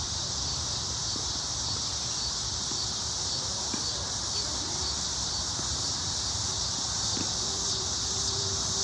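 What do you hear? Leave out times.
A chorus of insects in the trees making a steady high-pitched buzz.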